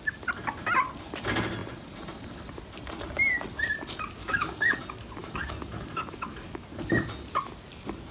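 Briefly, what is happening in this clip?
Young puppy suckling from a milk feeding bottle, with small wet sucking clicks and short high squeaks and whimpers of falling pitch, scattered throughout.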